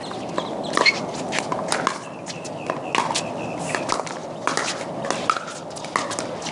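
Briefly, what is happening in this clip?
Pickleball rally: a string of sharp pops as paddles strike the plastic ball and the ball bounces on the hard court, about a dozen in irregular quick succession.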